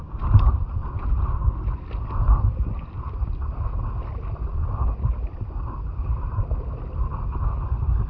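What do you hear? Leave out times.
Wind buffeting the microphone while a spinning reel is cranked to retrieve a lure.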